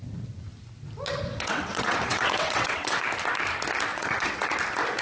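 Spectators clapping and applauding, starting suddenly about a second in and carrying on steadily.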